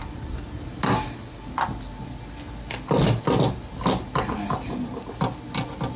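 Small sharp clicks and taps of a soldering iron and wires knocking against a plastic battery box while wires are soldered onto its terminals. The sharpest click comes about a second in, and a cluster of taps follows around three to four seconds in.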